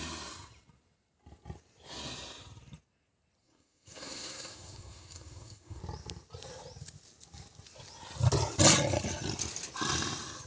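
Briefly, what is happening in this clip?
Leopard growling and snarling in repeated outbursts.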